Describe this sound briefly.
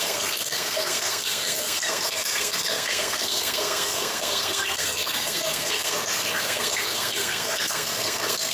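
Small garden water feature running: water steadily trickling and splashing into a shallow pond.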